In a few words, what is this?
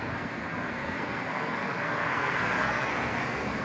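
traffic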